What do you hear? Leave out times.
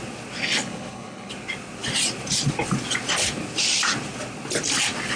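Scattered light clicks and knocks at uneven intervals, about a dozen in all.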